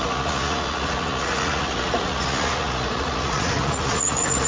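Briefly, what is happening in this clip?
Street traffic.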